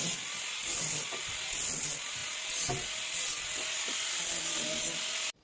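A loud, steady hiss with faint voices underneath, cutting off abruptly near the end.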